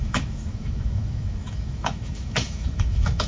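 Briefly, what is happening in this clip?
About eight light, irregularly spaced clicks and taps as hands handle and seat an insulated window panel against the rear door's plastic trim, over a low steady rumble.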